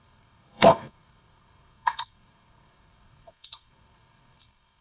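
Small clicks at a computer desk picked up by a video-call microphone. One sharp knock comes about half a second in, followed by two quieter double clicks and a last faint click.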